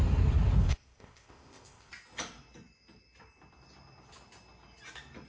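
Ford F-250's 6.0 Powerstroke turbo-diesel with a newly fitted aftermarket intake, heard from inside the cab while driving, running loud and steady before cutting off suddenly about half a second in. After that come faint scattered clicks and clanks of a hydraulic floor jack being pumped.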